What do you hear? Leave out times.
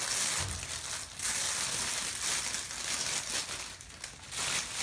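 Puppies scrambling in and around a fabric pop-up play tunnel.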